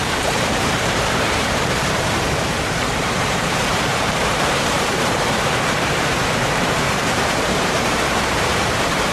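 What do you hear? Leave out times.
Sea water rushing and splashing past a sailing boat, with wind on the microphone.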